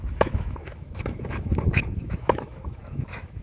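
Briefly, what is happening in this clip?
Tennis rally on a clay court: a series of sharp pops as the ball is struck by racket strings and bounces on the court, with the players' footsteps on the clay.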